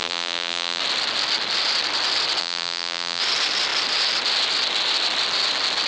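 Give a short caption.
Steady rush of wind buffeting an action camera's microphone on a motorcycle moving at road speed, with road noise mixed in and no distinct engine note.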